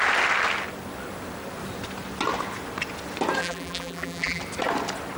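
Short burst of crowd applause dying away, then sharp tennis ball strikes off racket strings, roughly a second apart, as a rally is played.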